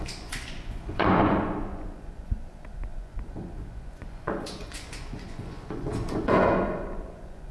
Sound effects > Objects / House appliances
Bomb shelter door locking mechanism 3
In the basement of our apartment building, there is a bomb shelter with heavy metal doors, kind of like submarine doors. This is the sound of its locking mechanism.